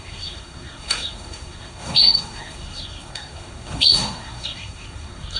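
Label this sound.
canary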